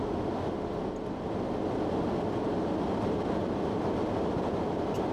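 Steady road and engine noise of a moving car heard from inside the cabin, an even rumble without distinct events.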